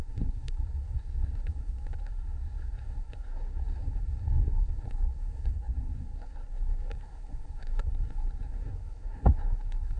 Utena, Lithuania - wind play on the first ice
contact microphones placed on a sheet of first ice